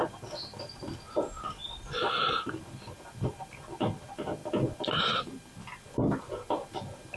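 Scattered light clicks and knocks of a wrench and bolts on metal while the clamp bolts holding a 1947 Ford's grille to its fenders are tightened, with a firmer knock about six seconds in. Two short breathy noises come about two and five seconds in.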